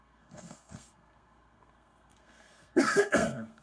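A man coughing, a short cluster of several coughs about three seconds in. Before it there is a quiet pause with two faint short sounds.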